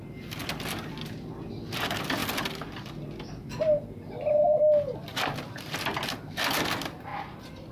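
A bird gives a short low cooing call about three and a half seconds in, then a longer one that dips at its end, among several brief bursts of rustling noise.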